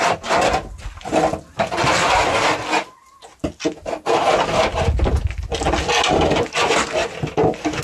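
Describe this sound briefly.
Irregular scraping and rubbing of hand work.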